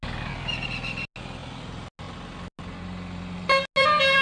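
A vehicle horn honks loudly, starting about three and a half seconds in and held, over a steady low engine hum. The sound drops out to silence for a split second every second or so.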